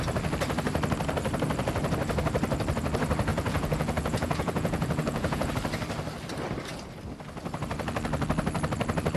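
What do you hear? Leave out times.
Small quadcopter drone's propellers buzzing steadily in flight.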